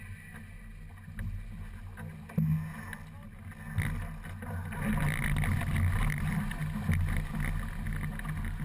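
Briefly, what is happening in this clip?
Wind buffeting the microphone and water rushing along the hull of a sailing keelboat under way.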